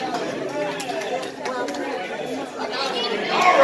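Crowd chatter from a roomful of square dancers in a large hall, with many voices talking over one another. The voices grow louder near the end.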